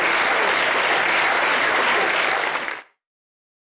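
Audience applauding. The applause cuts off abruptly into dead silence about three seconds in.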